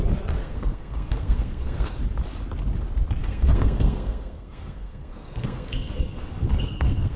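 Sneakers squeaking in short chirps on a sports-hall floor amid running footsteps and the rumble of a chest-mounted camera moving with a player, with a sharp thud of the ball being played a little over three seconds in.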